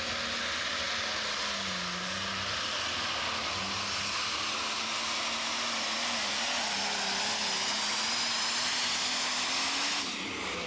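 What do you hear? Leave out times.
A modified pulling tractor's engine running under heavy load as it drags a weight-transfer sled down the dirt track.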